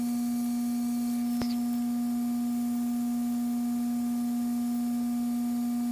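A steady low electrical hum, one unchanging tone with fainter higher overtones, and a single faint click about one and a half seconds in.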